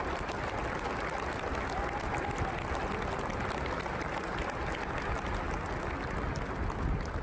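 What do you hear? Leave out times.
A crowd applauding steadily.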